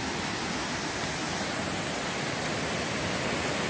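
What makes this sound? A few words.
river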